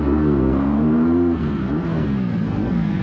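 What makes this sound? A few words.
dirt bike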